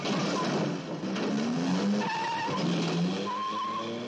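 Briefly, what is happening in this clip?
Cars being driven hard in a chase: engines revving up and down and tyres squealing as they skid through bends.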